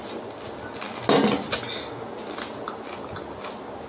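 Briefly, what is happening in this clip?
A person eating pani puri.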